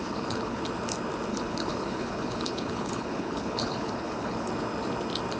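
Fox squirrel chewing and nibbling seeds, picked up close by a microphone on the bird feeder: faint, crisp clicks at irregular intervals over a steady hiss.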